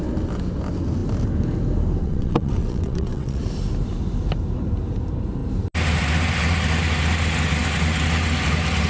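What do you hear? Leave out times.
Car sounds in three abrupt cuts: a car driving on a road.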